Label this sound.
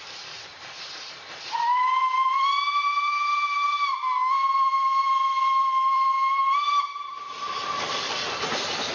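steam locomotive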